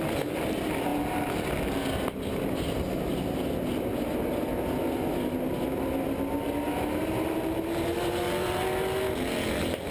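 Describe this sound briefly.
Stock car's engine heard from on board while racing.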